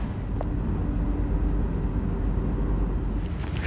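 Parked car's engine idling with its air conditioning on: a steady low hum, with a couple of light clicks in the first second.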